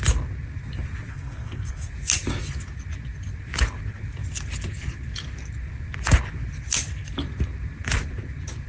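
Spyderco Chaparral lockback folding knife being opened and closed by hand: about six sharp clicks as the blade snaps open and shut and the lock engages, two of them much louder than the rest.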